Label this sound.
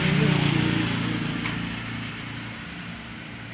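air compressor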